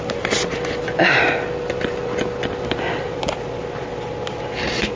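Handling noise from a phone on a selfie stick being adjusted: light scattered clicks and a brief rustle, with a sharper click near the end, over a faint steady hum.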